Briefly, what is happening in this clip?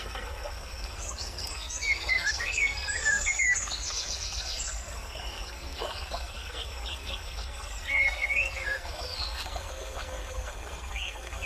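Wild birds chirping and trilling in bursts, with two longer runs of fast trills, over a steady watery hiss.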